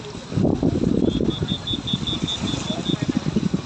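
Indistinct background voices, with a quick run of short high-pitched beeps, about five a second, through the middle.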